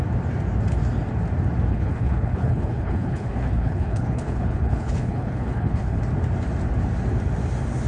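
Tokaido Shinkansen train running, heard from inside the passenger cabin as a steady low rumble, with a few faint ticks over it.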